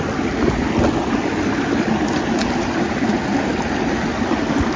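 A small stream flowing steadily over rocks: an even, unbroken rush of water.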